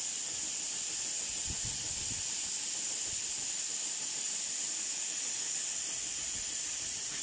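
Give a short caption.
Grain running by gravity out of a grain silo.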